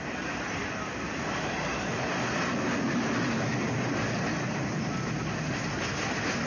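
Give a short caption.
Moving passenger train heard from its open coach window.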